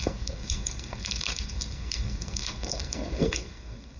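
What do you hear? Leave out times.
Soy-sauce-marinated raw crab (ganjang gejang) being cracked and pulled apart by hand, its shell and legs giving irregular sharp crackles as the meat is squeezed out.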